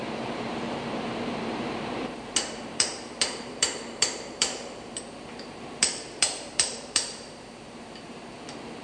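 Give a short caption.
A hammer striking a steel chisel in quick runs of sharp metallic taps, with short pauses between runs, bending out the locking-disc tabs on the lock nuts of a marine diesel engine's chain-tightener bolt. A steady background hum runs underneath.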